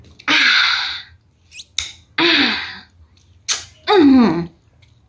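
A woman's breathy, sighing voice sounds, three of them, each falling in pitch, with short kiss smacks in between as she kisses a cat.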